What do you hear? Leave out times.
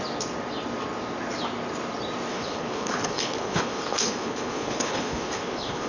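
Paper towels rustling and crinkling as they are handled and spread out over paper on a counter, with scattered light taps.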